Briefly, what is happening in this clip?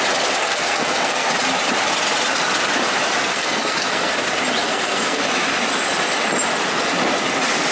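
Rake of passenger coaches rolling past close by: a steady rumble of wheels on rails, with clicks and knocks as the wheels cross rail joints.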